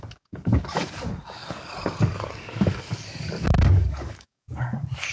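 Rustling and irregular knocks from a phone camera being moved about inside a pickup's cab, with a heavy low thump nearly four seconds in.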